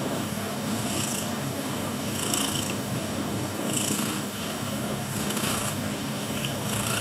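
Cat purring softly and steadily, swelling with each breath about every second and a half.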